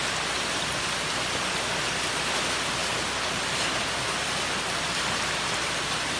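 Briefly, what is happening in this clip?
Fast-flowing, shallow river water rushing steadily.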